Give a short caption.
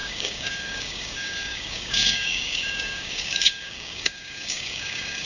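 Rubbing, scraping and sharp clicks of a DueNorth rubber traction cleat being stretched and pulled over a muck boot by hand.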